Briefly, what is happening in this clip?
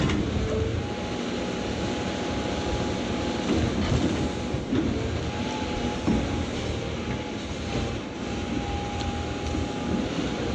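Caterpillar 349F excavator running and working: a steady diesel engine with a steady whine.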